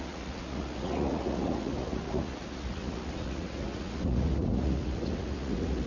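Thunderstorm: steady rain with rolling thunder, the loudest rumble coming about two-thirds of the way through and easing off near the end.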